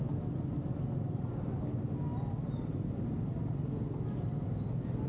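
A car being driven: steady engine and road noise.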